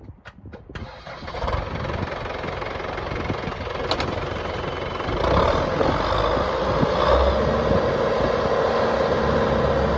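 Diesel engine of a New Holland TK100A crawler tractor starting about a second in and then running steadily, growing louder about halfway through as it picks up revs.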